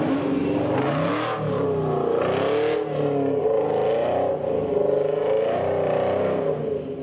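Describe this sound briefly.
An off-road 4x4's engine revving up and down over and over.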